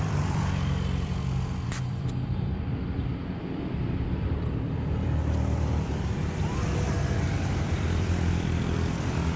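A motor vehicle's engine running steadily at idle, against road traffic noise, with one sharp click about one and a half seconds in.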